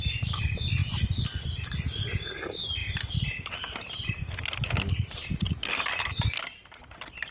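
Cooked snail shells clicking and clattering against each other and the plate as a hand picks through the pile, in a dense run of clicks that is busiest around four and a half to five and a half seconds in and then dies down.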